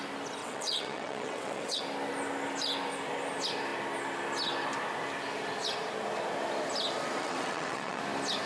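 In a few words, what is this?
bird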